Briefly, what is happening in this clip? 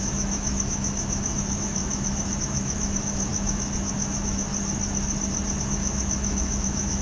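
A cricket trilling steadily at a high pitch, with a low steady hum and faint hiss from the recording underneath.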